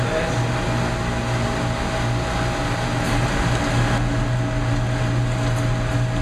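Steady low machine hum from etching equipment, with water running from a tap and splashing as an etched plate is rinsed and scrubbed.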